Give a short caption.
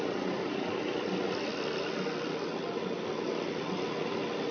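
Antique farm tractor engine running steadily under heavy load as it drags a weight-transfer pulling sled down the track.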